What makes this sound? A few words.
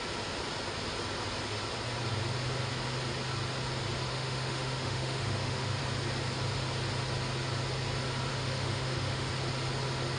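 machine hum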